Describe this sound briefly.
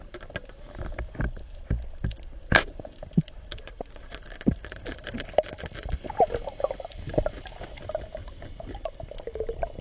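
Water sound heard through an underwater camera: muffled gurgling and water movement, with scattered sharp clicks and knocks.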